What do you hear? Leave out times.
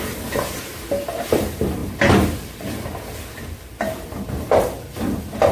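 Spoon stirring and scraping meat being sautéed in a pot, with irregular scrapes and knocks against the pot over a steady sizzle.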